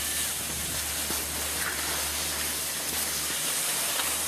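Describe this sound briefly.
Steady hiss of skis sliding and carving over snow, over a continuous low rumble.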